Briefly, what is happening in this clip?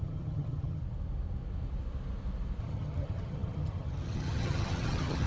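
A vehicle engine running steadily, a continuous low rumble.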